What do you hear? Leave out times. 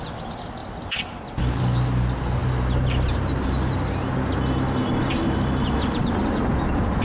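Small songbirds chirping and twittering in many short, high calls.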